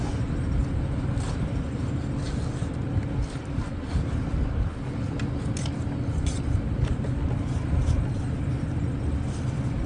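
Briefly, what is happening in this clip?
A steady low engine hum, with scattered light clicks and scrapes over it.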